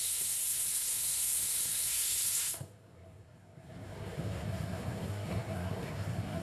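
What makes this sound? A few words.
pressure cooker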